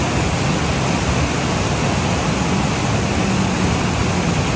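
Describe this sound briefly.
Steady rain falling as a dense, even hiss.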